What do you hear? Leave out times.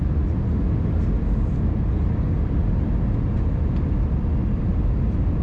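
Airbus A319 cabin noise heard from a window seat over the wing: a steady rumble of engines and airflow during descent, with no change in level.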